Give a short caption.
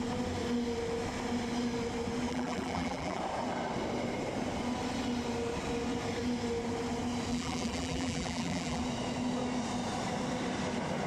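A Class 66 diesel locomotive, with its two-stroke V12 engine, hauling a long container freight train past.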